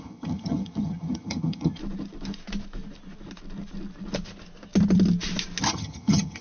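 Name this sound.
plastic packaging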